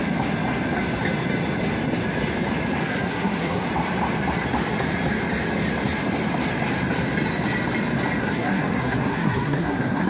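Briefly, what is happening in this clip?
Tank cars of a long freight train rolling past, their wheels rumbling and clacking steadily over the rails with a thin high whine on top.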